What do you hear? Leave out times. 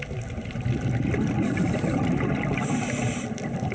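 Scuba diver breathing through a regulator underwater.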